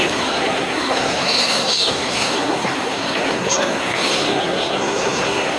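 Shallow water running and trickling steadily over wet rock at a small cascade. A few short bird calls sound over it; the loudest is a brief call about two seconds in.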